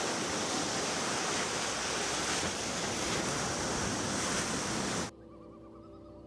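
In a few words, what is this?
ocean surf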